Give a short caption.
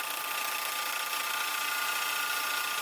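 South Bend 9A metal lathe running under cut, a steady whine with the tool bit cutting metal. For the first part it is an interrupted cut on square bar stock, the tool bit leaving and striking the work on each turn.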